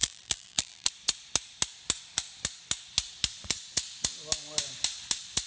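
Light hammer taps, about four a second at an even pace, driving the E-Type engine's drive gear onto its shaft.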